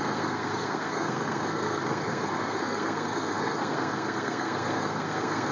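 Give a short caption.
Mercedes L508D tow truck's diesel engine idling steadily.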